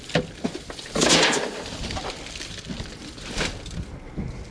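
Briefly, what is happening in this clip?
Rummaging through junk in a dumpster: scattered knocks and clatters of objects being moved.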